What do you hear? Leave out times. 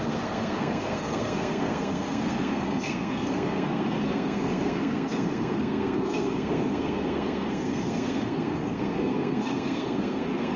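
Corail Téoz passenger coaches rolling past behind a BB 22200 electric locomotive as the train arrives at a station: a steady rumble of wheels on rail, with repeated sharp clicks as the wheels cross rail joints.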